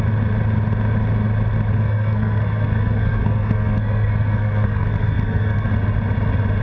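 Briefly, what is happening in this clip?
Honda CBR1100XX Blackbird's inline-four engine running at a steady cruise while the bike is ridden at constant speed, its pitch holding level throughout.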